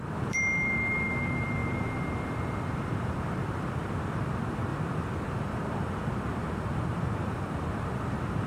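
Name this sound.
notification chime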